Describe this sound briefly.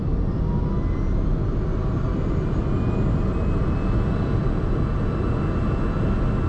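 Citroen Ami electric quadricycle on the move, heard inside its cabin: a faint electric motor whine rising in pitch as it gathers speed, over heavy tyre and road rumble.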